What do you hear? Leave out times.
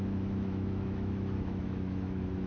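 Sea-Doo personal watercraft engine running at low speed on the water.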